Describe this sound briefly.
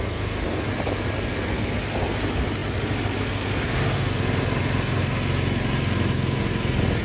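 Motorcycle engine running steadily under way, heard from the rider's seat.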